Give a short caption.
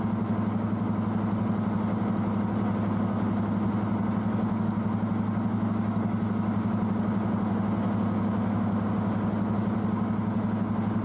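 Class 31 diesel locomotive's English Electric V12 engine running steadily, still cold from its first start of the day.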